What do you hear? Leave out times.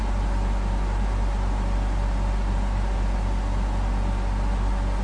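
A steady low hum that does not change.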